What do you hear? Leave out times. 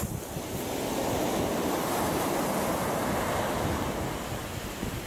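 Small sea waves breaking and washing up over a coarse sand beach.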